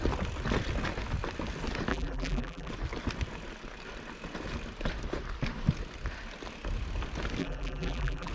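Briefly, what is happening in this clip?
Nukeproof Scout hardtail mountain bike ridden over a rooty, rocky trail: a low rumble with tyres and frame rattling and sharp knocks from rocks and roots.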